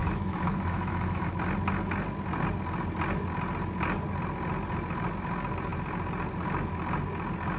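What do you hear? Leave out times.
Allis-Chalmers 185 tractor's diesel engine running steadily, with a steady high whine over it, while the Woods 340 front loader's bucket is raised and tilted.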